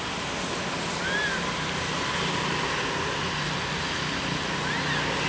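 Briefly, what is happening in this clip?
Outdoor background: a steady low rumble.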